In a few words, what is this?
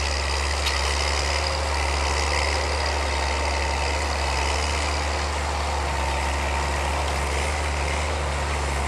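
tractor engine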